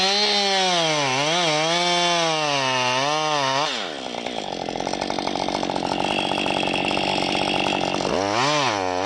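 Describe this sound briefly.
Husqvarna 550 XP two-stroke chainsaw running at high revs while cutting spruce limbs. Its engine note sags as the chain bites into each cut and climbs again, with a few brief lulls between cuts.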